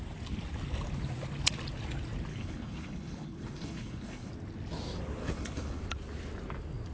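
Wind buffeting the body-worn camera's microphone, a steady low rumble, with a few faint clicks and a short hiss near the end.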